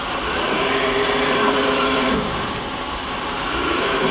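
Fadal VMC 15XT vertical machining center's Z-axis servo drive and ball screw whining as the spindle head is jogged: a steady whine that falls in pitch and stops about two and a half seconds in as the move ends, then starts again and rises near the end as the next move begins.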